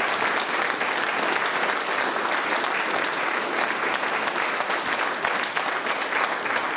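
Audience applauding, a dense and steady run of many hands clapping.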